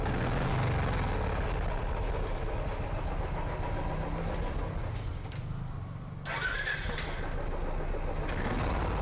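Royal Enfield single-cylinder engine idling, dying away about five seconds in, then started again on the electric starter about a second later and running on. The starter is working properly on its newly replaced starter bearing.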